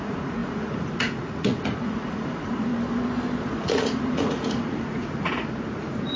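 A few sparse, light clicks and taps, the loudest about three and a half seconds in, over a faint steady hum.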